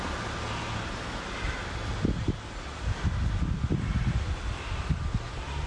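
Wind buffeting the microphone in uneven low gusts, from about halfway through, over a steady low outdoor rumble.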